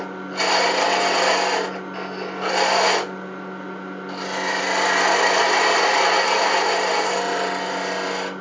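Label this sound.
wood lathe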